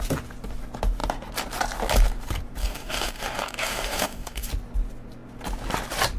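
Plastic wrap and cardboard of a sealed trading-card box crinkling and tearing as the box is opened, with one loud rip about two seconds in. Then the foil card packs rustle as they are pulled out of the box.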